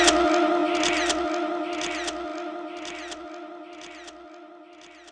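Closing soundtrack: a steady humming drone with a sharp click and a soft low thump about once a second, the whole fading out to silence near the end.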